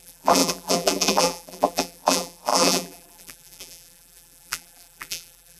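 Hand handling and tapping the plastic underside and small casters of a Samsung canister vacuum cleaner. A quick run of small clicks and knocks over about two and a half seconds, then a few faint ticks.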